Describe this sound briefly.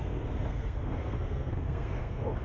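Steady wind rumble on the microphone aboard a fishing boat under way, with engine noise and water washing past the hull.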